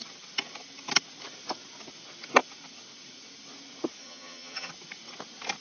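Scattered light metallic clicks and taps, about a dozen, from a four-jaw chuck on a milling machine's index head being adjusted by hand while the work is indicated in against a dial indicator. The louder clicks come about half a second in and near the middle.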